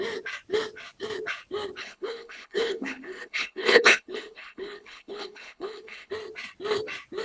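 Rapid, faint panting through a wide-open mouth with the tongue stuck out, like a panting dog: Swan Pranayam, with active inhalations and exhalations in a quick, even rhythm. One breath about three and a half seconds in is louder.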